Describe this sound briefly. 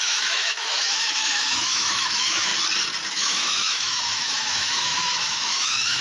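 Scalextric slot car running laps on its plastic track: the small electric motor whines, rising in pitch again and again as it speeds up along the track, with a few clicks.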